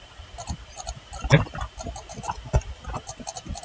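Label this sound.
computer mouse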